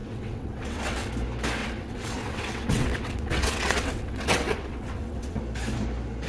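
Crinkling, rustling handling noise in irregular bursts, loudest about three and a half to four and a half seconds in, over a steady low electrical hum.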